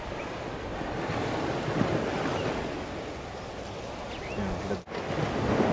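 Ocean surf washing up a sandy beach, swelling about two seconds in and again near the end, with wind buffeting the microphone.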